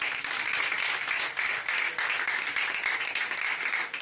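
A congregation applauding: many people clapping together, dense and steady.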